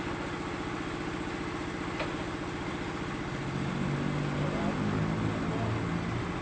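Small engine of concrete-block-making machinery running steadily with a fast, even beat. About three and a half seconds in, a louder low hum joins it, and there is a single sharp knock a little before that.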